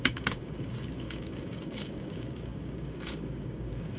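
Plastic CD packaging crinkling and plastic CD jewel cases clicking as they are handled, with a few sharp clacks, the loudest about a quarter second in and others about two and three seconds in.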